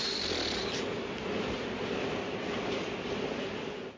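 Manual slat-belt treadmill running under jogging steps: a steady, train-like rolling rumble of the slats over their rollers. A breath is blown out through pursed lips during the first second.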